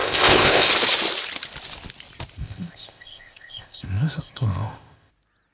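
A loud crash that hits again about half a second in and then dies away over about two seconds, followed by a few faint short high chirps and two short low sounds.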